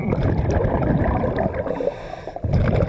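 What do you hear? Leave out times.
A diver's own breathing underwater through a scuba regulator, heard from a head-mounted camera.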